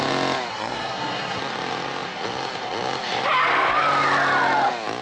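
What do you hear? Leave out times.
Two-stroke chainsaw running and being revved in repeated surges, its pitch rising and falling.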